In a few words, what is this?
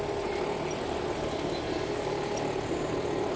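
engine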